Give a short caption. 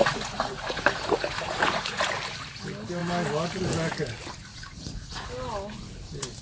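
Wet mud and water sloshing and splashing as white rhinos wallow in a mud bath.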